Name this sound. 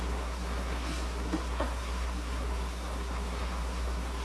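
hum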